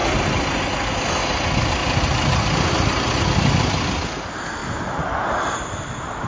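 A van's engine running, a steady rumbling noise that drops in level about four seconds in.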